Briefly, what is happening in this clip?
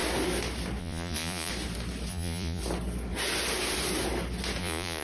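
Hands squeezing and crumbling dyed gym chalk, the powder and small clumps crunching and sifting between the fingers in a few soft bursts.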